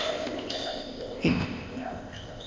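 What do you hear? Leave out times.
Badminton doubles rally: rackets striking the shuttlecock in sharp, unevenly spaced hits, with footfalls on the wooden court floor, echoing in a large hall.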